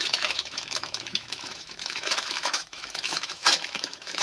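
Gift-wrapping paper crinkling and rustling in irregular crackles as a wrapped package is worked open by hand, with one sharper crackle a little over three and a half seconds in.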